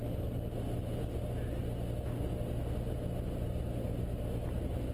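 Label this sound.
light aircraft engine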